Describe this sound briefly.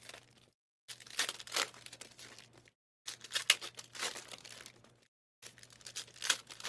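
Foil trading-card pack wrappers being torn open and crinkled in hand, in about six bursts of crackling rustle separated by short silent gaps.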